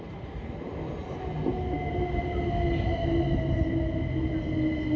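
Southern Class 377 Electrostar electric multiple unit running into the platform and past, growing louder. Its electric whine sinks slowly in pitch as the train slows, and a steady high squeal joins it about two seconds in, over the rumble of the wheels on the rails.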